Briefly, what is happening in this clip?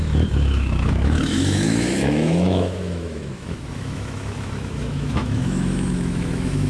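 Car engines revving and accelerating away in turn, each engine note climbing and dropping several times.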